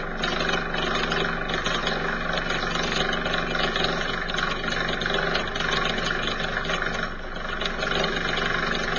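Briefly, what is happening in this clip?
An upstairs washing machine running, heard through the ceiling as a steady machine noise and vibration that shakes the bedroom light fitting.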